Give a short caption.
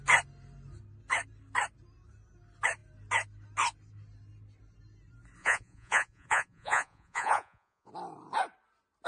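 Dogs barking.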